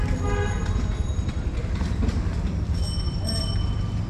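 Steady low rumble of passing vehicles, with a short pitched sound at the start and a few thin high-pitched tones a little past the middle.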